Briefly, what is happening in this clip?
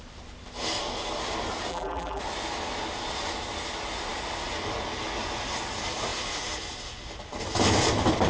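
A firework fountain spraying sparks inside a concrete bunker.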